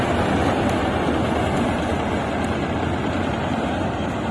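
Farm tractor's diesel engine running steadily under power, its sound easing off slowly.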